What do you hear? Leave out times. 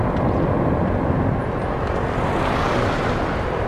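Boeing 767-300's General Electric CF6 turbofans as the airliner climbs away after take-off: a steady, even jet roar.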